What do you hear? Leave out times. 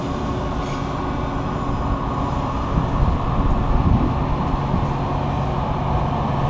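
Metra bilevel gallery passenger cars rolling past, steel wheels running on the rails with several short high squeals.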